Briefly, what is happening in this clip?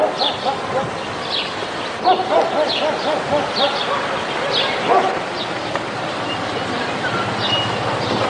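Small birds chirping in short, repeated calls over outdoor background hiss, after a near-silent start with a faint steady hum.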